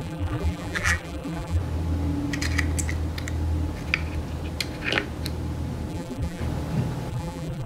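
A few light, sharp clicks and taps from small objects being handled on a wooden table, over a faint, steady low hum.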